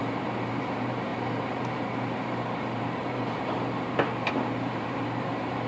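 Steady machine hum and hiss, like a fan running, with two light clicks of a spatula against the pan about three and a half seconds in.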